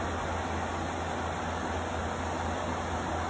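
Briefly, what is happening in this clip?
Steady rushing drone of a jet airliner cabin in flight.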